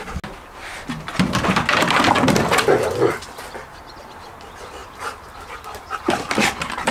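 Two dogs playing rough over a ball, with dog vocal sounds loudest between about one and three seconds in, then quieter.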